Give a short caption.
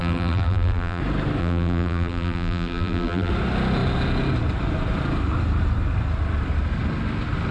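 Motorcycle engine running steadily as the bike is ridden along.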